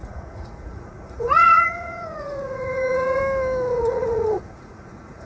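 A house cat gives one long, loud yowl starting about one and a half seconds in, strongest at the start, then held and slowly sinking in pitch before it cuts off suddenly. It is an angry territorial yowl at a rival cat.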